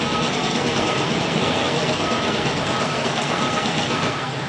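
Reversing alarm beeping a single high tone, about every two-thirds of a second, over a steady low background noise.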